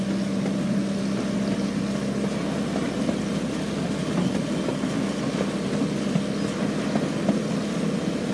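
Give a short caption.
A 1/3-scale park railroad train running along its track.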